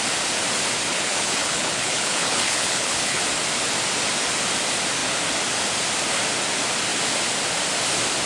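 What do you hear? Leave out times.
A tall waterfall of three tiers, about 125 m in all, pouring onto rocks: a steady, loud rush of falling water, bright and hissy, with no change in level.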